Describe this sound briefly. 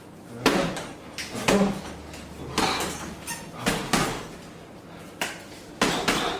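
Boxing gloves punching a hanging heavy bag.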